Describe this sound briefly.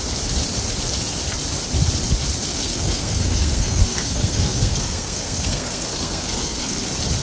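Heavy rain pouring steadily in a severe thunderstorm, with an uneven low rumble of wind gusts underneath.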